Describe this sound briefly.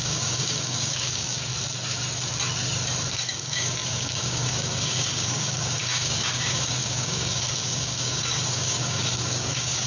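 Food sizzling on a teppanyaki steel griddle, a steady hiss over a low steady hum, with scattered small clicks of the chef's metal spatula working on the steel.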